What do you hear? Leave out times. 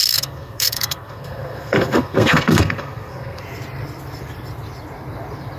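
Ratchet wrench with a Torx T30 bit undoing the camshaft position sensor's bolt.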